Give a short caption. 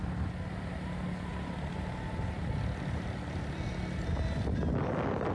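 Engine and road noise of a moving vehicle, a steady low drone, heard from on board.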